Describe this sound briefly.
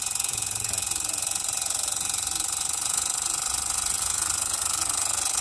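A model tractor's small motor running steadily with a thin whine as it drives a miniature axial-flow (Phaya Nak) water pump, and a stream of water pouring from the pump outlet and splashing into a shallow pool.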